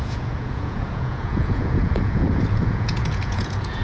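Low steady outdoor background noise with a faint click about two seconds in and a few light ticks a little after three seconds, like small handling noises.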